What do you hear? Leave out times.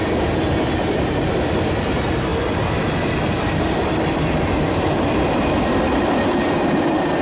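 Train rolling past on the BNSF Chicago Sub, a steady loud rumble of steel wheels on rail with the clickety-clack of wheels over rail joints.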